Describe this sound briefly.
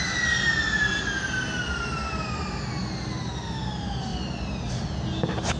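Small electric trimmer-router switched off and spinning down.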